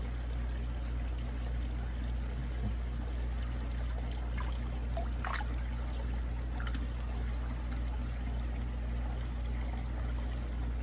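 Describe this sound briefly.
Water trickling steadily in a koi fry tank, over a steady low hum.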